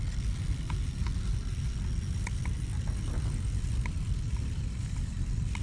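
BMX bike tyres rolling on concrete pavement: a steady low rumble, with a few scattered light clicks and taps from the bike, the sharpest about two and a half seconds in.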